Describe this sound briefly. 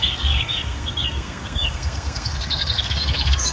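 Several small songbirds singing faintly, with overlapping quick trills and chirps throughout, over a low steady rumble. A few faint clicks.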